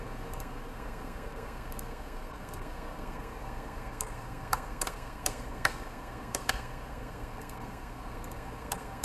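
Irregular sharp clicks of a computer mouse and keyboard, about a dozen, most of them in the second half, some in quick pairs, over a low steady hum.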